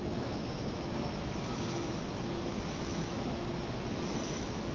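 Paper rope twisting machine for bag handles running at speed: a steady mechanical whir with a high hiss and a faint tone that comes and goes.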